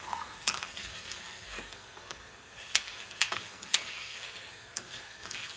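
K'nex ball machine running: its plastic lift mechanism rattles and clicks steadily, with several sharp clacks of balls knocking on the plastic track and parts, the loudest between about one and four seconds in.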